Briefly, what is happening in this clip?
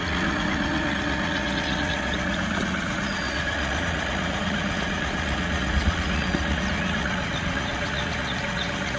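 John Deere 2038R compact tractor's three-cylinder diesel engine running steadily at low speed as it climbs a hill with a loaded front bucket.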